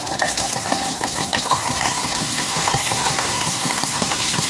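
Sprite poured from a 2-liter plastic bottle into a glass pitcher of ice and sangria mix, the soda fizzing and crackling over the ice. A steady hiss is full of small pops, densest in the first couple of seconds.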